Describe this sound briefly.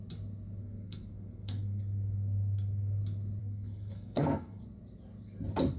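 Light clicks and taps of test leads and clips on the solenoid terminals of a Mercury outboard hydraulic trim motor being bench tested.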